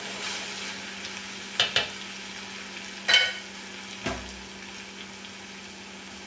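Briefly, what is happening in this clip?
Diced vegetables (potatoes, onions, celery, with fresh cauliflower) sizzling steadily in olive oil in a stainless steel pot, as they are mixed in. A few sharp knocks break through the sizzle.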